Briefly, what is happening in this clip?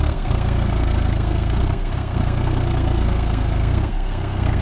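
John Deere 5050D tractor's three-cylinder diesel engine running under heavy throttle.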